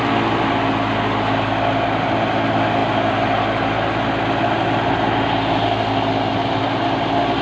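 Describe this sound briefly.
Tractor-driven wheat thresher running steadily under load as wheat stalks are fed into it: the tractor engine and the threshing drum make an even, unbroken drone.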